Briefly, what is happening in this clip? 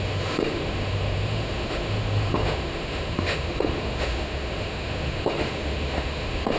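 Tennis ball struck by rackets in a rally on a clay court.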